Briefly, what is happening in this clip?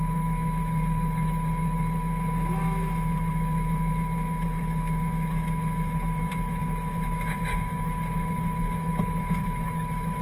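Toyota 1JZ 2.5-litre straight-six in a Ford Escort idling steadily, heard from inside the car, with a thin steady high tone over the engine hum.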